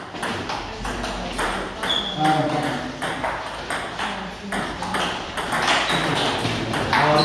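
Table tennis balls being struck by paddles and bouncing on the tables in quick, irregular clicks during doubles rallies, with men's voices talking underneath.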